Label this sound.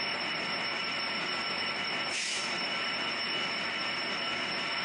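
diesel locomotive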